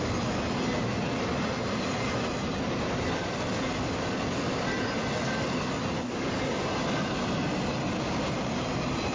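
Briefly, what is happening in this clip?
Autorack freight cars rolling past at close range: a loud, steady rush of steel wheels on rail.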